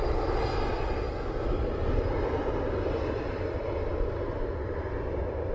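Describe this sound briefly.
IAI Gulfstream G150 business jet's twin turbofans running up for take-off.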